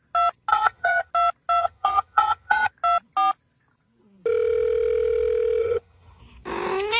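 Telephone keypad tones: about ten quick two-note beeps, roughly three a second, then a steady phone tone for about a second and a half. Near the end comes a short, rising cat meow.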